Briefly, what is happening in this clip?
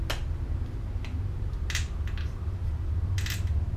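Spatula tapping and knocking against a resin 3D printer's build plate to break the printed parts free, in irregular sharp clicks, some in quick clusters, over a steady low hum.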